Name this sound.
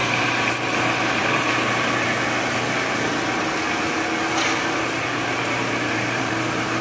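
hangar door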